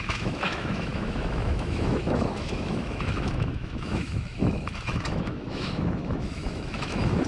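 Mountain bike descending a dirt trail: wind rushing over the microphone, tyres on dirt and the bike rattling and knocking over bumps. Something at the rear clatters loose, which the rider puts down to the rear derailleur's clutch not being switched on.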